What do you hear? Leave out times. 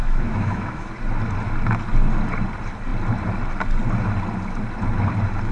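Paddle strokes splashing and water rushing along sprint kayak and canoe hulls, heard from a camera right at the waterline, with a steady low rumble of water and wind on the microphone.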